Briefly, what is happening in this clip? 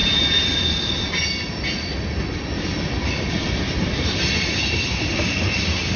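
Freight train of tank cars and open hoppers rolling past close by: a continuous rumble and clatter of steel wheels on the rails.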